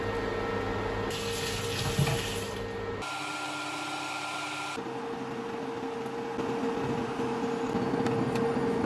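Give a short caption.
Tortilla wraps frying in a pan on an induction cooker: a soft sizzle over a steady electric hum.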